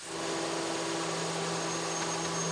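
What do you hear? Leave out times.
Plunge router running at full speed as it cuts a fingernail profile along the edge of a walnut tabletop, a steady high whine.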